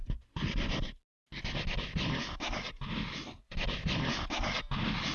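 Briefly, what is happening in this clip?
Pencil scratching on paper in writing strokes, in about five bursts that each cut off abruptly into dead silence.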